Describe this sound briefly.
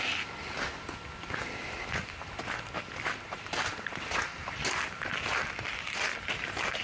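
Footsteps of a person walking on concrete, a faint run of uneven steps and scuffs.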